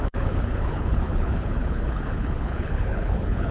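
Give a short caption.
Busy city-street traffic noise, a steady low rumble of passing vehicles.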